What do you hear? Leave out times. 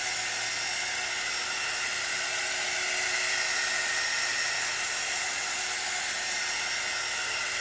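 Handheld electric heat wand running steadily: a constant fan whir with a thin high whine, held over wet acrylic paint to heat it and bring up cells.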